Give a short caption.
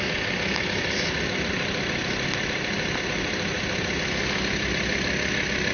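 Steady motor-vehicle noise, engines running at idle, with a few sharp clicks.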